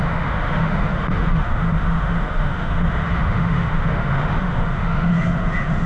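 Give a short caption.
Airflow buffeting the camera microphone during paraglider flight, a steady low rumble of wind noise.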